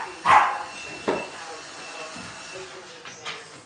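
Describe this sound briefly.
A dog barking in three bouts of short, sharp barks.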